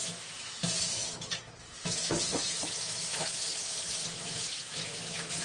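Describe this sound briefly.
Kitchen tap running into a stainless steel sink while plastic filter-jug parts are rinsed under the stream.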